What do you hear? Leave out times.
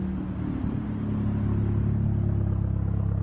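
Engine and modified exhaust of an Audi B9 A4 driving slowly through a parking lot.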